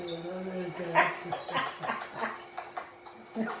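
People talking and laughing, with a run of short bursts of laughter in the middle.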